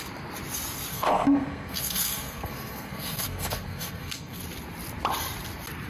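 Shovel digging into grassy soil: a loud double thud as the blade is driven in about a second in, then lighter scrapes and clicks of the blade in the earth.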